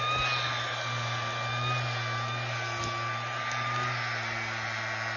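Small 9-volt battery-powered fan in the base of a mini inflatable waving tube man, running steadily: a whining motor and rushing air, a little loud.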